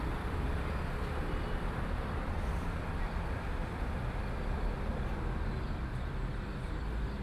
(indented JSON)
{
  "title": "倉前路, 羅東鎮信義里 - Trains traveling through",
  "date": "2014-07-27 19:05:00",
  "description": "In the nearby railroad tracks, Traffic Sound, Trains traveling through, Birds",
  "latitude": "24.68",
  "longitude": "121.77",
  "altitude": "15",
  "timezone": "Asia/Taipei"
}